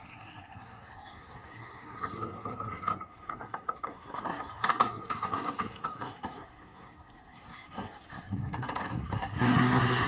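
Small narrow-gauge sugar-railway diesel locomotive moving slowly along the track, its engine running with a run of clicking and clattering from the wheels and running gear. About nine seconds in its horn sounds once, about a second and a half long, the loudest sound, then cuts off.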